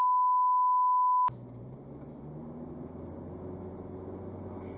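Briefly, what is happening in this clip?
Four-wheel drive's engine working up a muddy bush track, its pitch rising and falling with the throttle.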